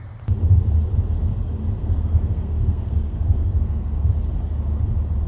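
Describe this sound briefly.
Car cabin noise while driving.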